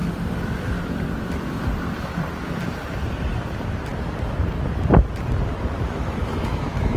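Wind buffeting the microphone on a moving scooter, over a steady rumble of street traffic, with one sharp thump about four and a half seconds in.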